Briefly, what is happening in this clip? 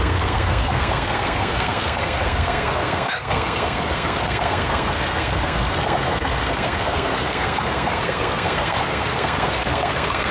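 River water running steadily over a shallow bed.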